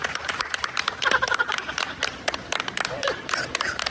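Several people clapping their hands, the claps quick and uneven, with voices mixed in.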